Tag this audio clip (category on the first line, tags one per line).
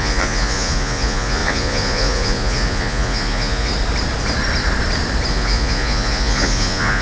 Soundscapes > Nature
modified-soundscape
sound-installation
nature
data-to-sound
phenological-recording
natural-soundscape
Dendrophone
alice-holt-forest
raspberry-pi
field-recording
artistic-intervention
weather-data
soundscape